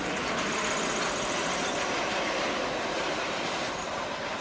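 Boeing 737-800's twin CFM56 jet engines running loud and steady as the airliner passes low along the runway: a dense rushing roar that cuts off abruptly at the end.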